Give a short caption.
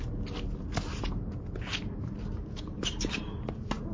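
Tennis rally on a hard court.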